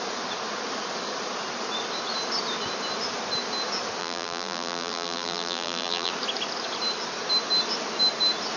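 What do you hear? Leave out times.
Steady hum of many honey bees foraging on blossoming black locust (robinia) trees, with short high chirps now and then.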